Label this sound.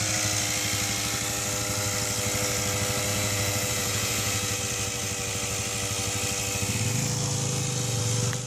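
small engine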